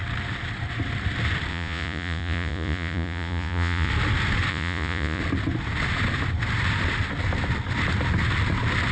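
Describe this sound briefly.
Wind blasting the microphone and water rushing along the hull of a Beneteau 40.7 sailing yacht beating upwind through heavy seas, a steady rushing noise that swells and eases with the waves.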